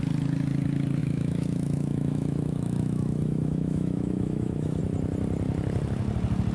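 A motor vehicle's engine running steadily close to the microphone: a low hum with a fast, even pulse that neither revs up nor dies away.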